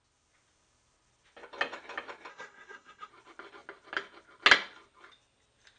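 A metal pizza cutter rolling and scraping across a pizza on a tray, a fast run of crackly scratching clicks, then two sharp clacks of metal on the tray, the second the loudest.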